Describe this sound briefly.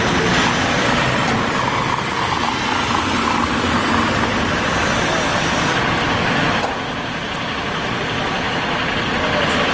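Engine and street noise as the Mercedes-Benz Atego fire engine leaves its station.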